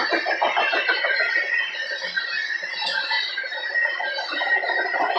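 Freight train of loaded open-top trash cars rolling past at trackside: a rapid, dense clatter of steel wheels on rail joints and rattling car bodies, with a steady high-pitched squeal running through it.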